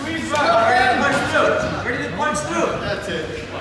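Indistinct voices talking and calling out, quieter than the coaching shouts around them.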